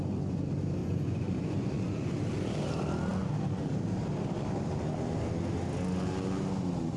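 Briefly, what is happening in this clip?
Motorcycle engine and traffic noise heard from the rider's seat, a steady low rumble of engines and road noise.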